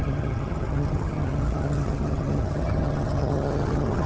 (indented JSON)
{
  "date": "2011-05-13 14:56:00",
  "description": "Brussels, Rue Godecharle, Chantier - Construction site.",
  "latitude": "50.84",
  "longitude": "4.37",
  "altitude": "73",
  "timezone": "Europe/Brussels"
}